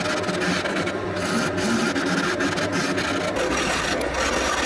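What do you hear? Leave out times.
Spindle gouge cutting a small spindle of dark wood on a wood lathe: a continuous scratchy, rasping cut of the tool edge on the spinning wood.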